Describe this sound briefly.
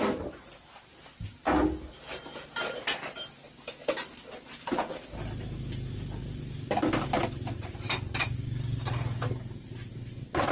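Scattered knocks and clatter of building materials being handled and pulled apart during demolition.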